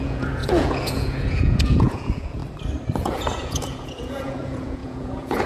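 Tennis rally on a hard court: a series of sharp pops from the ball being struck by strings and bouncing on the court, spaced about a second or more apart, the last and loudest near the end.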